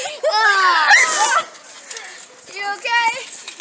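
Children's high-pitched voices squealing in play, loudest in the first second and a half, then a child saying "okay".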